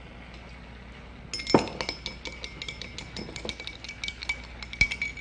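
A spoon stirring fast in a Fire-King glass measuring cup, clinking against the glass in a rapid ringing run that starts about one and a half seconds in and stops near the end: cornstarch being mixed into red wine as a thickener for a pan sauce.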